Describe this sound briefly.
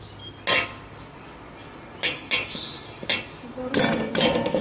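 Metal spatula clinking and scraping against a metal kadai as bay leaves are stirred in ghee.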